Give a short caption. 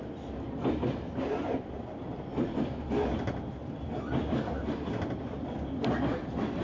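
Train running, heard from inside a carriage: a steady rumble with repeated clicks as the wheels pass over rail joints.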